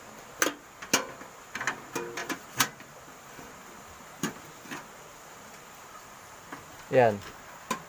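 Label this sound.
panel box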